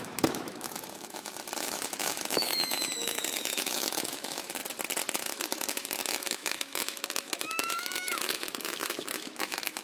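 Consumer fireworks going off: dense crackling from spark-spraying ground fountains, with two sharp bangs about half a second apart at the start and a short falling whistle a couple of seconds in.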